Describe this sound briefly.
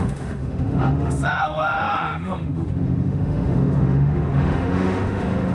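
Rally car engine heard from inside the cabin, its pitch rising and falling as it is driven hard through the gears.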